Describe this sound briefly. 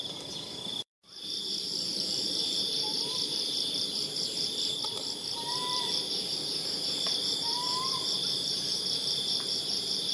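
Steady high-pitched insect chorus buzzing without a break.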